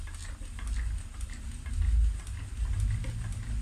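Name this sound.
spinning wheel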